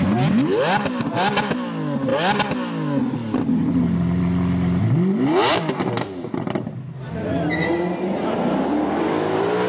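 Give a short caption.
Lamborghini Aventador V12 engines revved again and again in quick blips, the pitch sweeping up and falling back, with sharp exhaust cracks between revs.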